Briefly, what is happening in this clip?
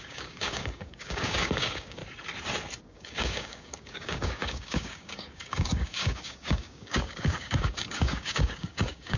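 Altai Hok skis crunching and swishing through deep fresh snow, stride after stride, with the poles planting.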